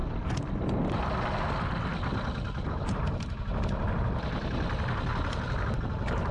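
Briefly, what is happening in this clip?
Fishing boat's engine running steadily.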